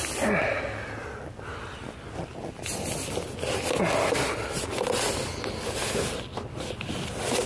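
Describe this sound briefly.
Irregular rustling and scraping with sharp clicks and knocks, as a phone camera is handled against the inside of a dryer vent.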